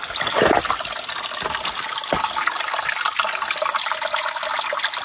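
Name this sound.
water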